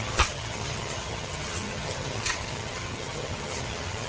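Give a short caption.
Steady low room hum with hiss.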